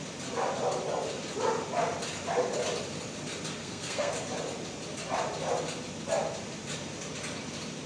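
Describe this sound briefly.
Dogs barking and yipping off camera in a run of short, irregular barks, over a steady low hum.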